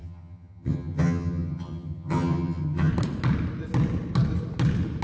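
Basketballs bouncing as they are dribbled on a hardwood gym floor. The bounces start about half a second in and settle into about two a second, each with a short echo.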